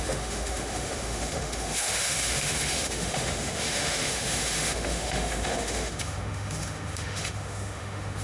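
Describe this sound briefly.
Kitchen food-preparation sounds: scraping and light knocks of utensils over a steady low hum.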